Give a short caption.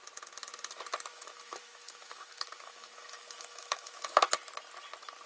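Hand screwdriver working screws into a back plate on a small wooden box: scattered light clicks, scrapes and handling noises.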